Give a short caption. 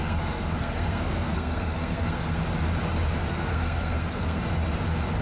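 Cabin noise of a diesel SETC AC sleeper bus cruising at highway speed, heard from the front of the bus: a loud, steady low engine and road drone.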